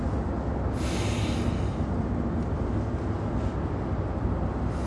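Steady low road and engine rumble inside the cabin of a moving Audi sedan, with a brief hiss about a second in and another near the end.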